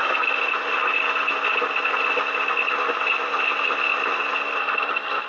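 DF64E single-dose coffee grinder, with 64 mm flat burrs, running and grinding a 16 g dose of espresso beans: a steady motor whine with a grinding rasp. It thins out and grows quieter near the end.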